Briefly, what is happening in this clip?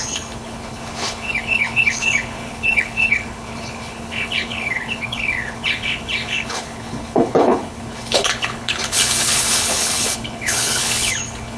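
Aerosol spray-paint can being shaken.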